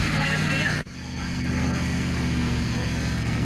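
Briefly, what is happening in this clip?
Motorboat engine running steadily under way with wind and water noise, in three edited stretches, each at a slightly different engine pitch.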